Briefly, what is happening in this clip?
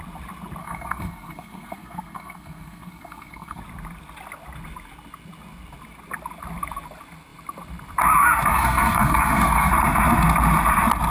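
Race boat engine running hard with spray rushing past the stern.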